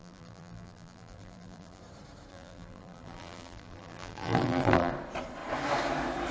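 Wooden drawing board being slid and turned on a tabletop: a rough scraping rub of wood on the surface with a few knocks, starting about four seconds in and lasting a couple of seconds.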